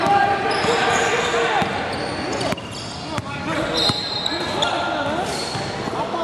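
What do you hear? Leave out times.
Pickup basketball game in a large gym: a ball bouncing on the hardwood court and the short knocks of play, under the players' indistinct voices calling out.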